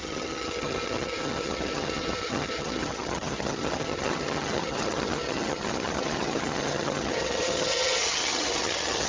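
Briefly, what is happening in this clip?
Two-stroke scooter engine revving up as the scooter pulls away.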